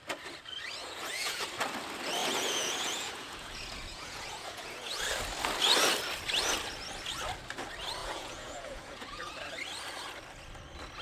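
Electric RC cars with brushless motors running on 3S LiPo batteries, their motors whining up and down in pitch as they accelerate and back off over dirt bumps. The tyres add a gritty rush on the loose dirt, loudest about six seconds in.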